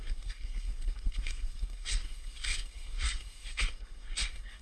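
Shoe scuffing and scraping on a dirt trail as a rider scoots a mountain bike forward with one foot down, a short scrape about every half second, over a low steady wind rumble on the helmet-camera mic.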